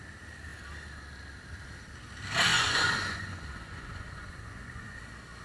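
Motorcycles riding past in a slow procession, a steady low engine rumble, with one bike passing close about two and a half seconds in, the loudest moment, fading away within a second.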